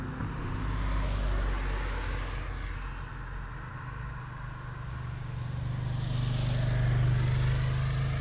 stolzembourg, rue principale, motorbike
A motorbike passing by on the road to Vianden.
Stolzemburg, Hauptstraße, Motorrad
Ein Motorrad fährt auf der Straße nach Vianden vorüber.
Stolzemborg, rue principale, motocycles
Une moto roulant sur la route en direction de Vianden.
Project - Klangraum Our - topographic field recordings, sound objects and social ambiences
Putscheid, Luxembourg, 9 August, ~23:00